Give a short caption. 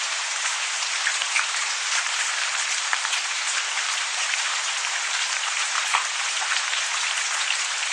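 Steady rain falling, an even hiss dotted with small drop clicks.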